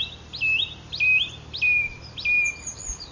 Hambledon Hill View Campsite, Hammoon, Sturminster Newton, UK - Early morning in the field
Faint sound of cars somewhere, plenty of birds, cock crowing and not much else.